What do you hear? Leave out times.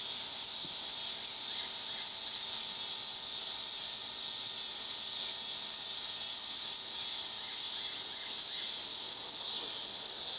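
Steady high-pitched chorus of crickets and other insects.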